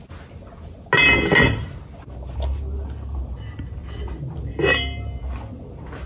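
Enameled cast-iron Dutch oven lid clinking against the pot's rim: two ringing clinks in quick succession about a second in as it is set on, then one lighter clink a few seconds later as it is lifted off.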